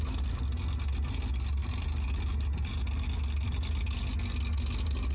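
Big-block 454 V8 jet boat engine running steadily at low speed, a deep, even rumble, with a hiss of wind and water over it.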